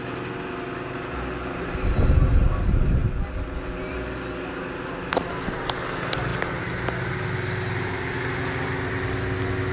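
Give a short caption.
Restored late-1920s Verity Orbit oscillating desk fan running after rewiring, its motor humming steadily.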